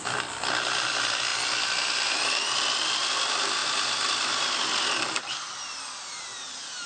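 Power drill with a spade bit boring a hole through a pine board. Its motor whines steadily for about four and a half seconds, then winds down with a falling pitch.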